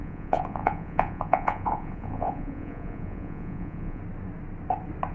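A spoon clicking and tapping as spoonfuls of melted ghee are added to flour in a glass bowl: a quick run of small clicks about half a second in and two more near the end, over a steady low hum.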